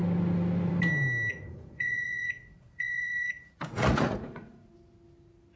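Microwave oven hum winding down about half a second in as the timer reaches zero, followed by three beeps about a second apart signalling the end of cooking. Then a short loud clunk of the door popping open.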